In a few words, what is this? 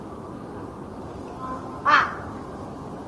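bird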